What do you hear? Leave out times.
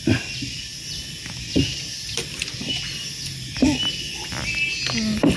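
Wooden canoe on the water: scattered knocks and thumps against its wooden hull and seats.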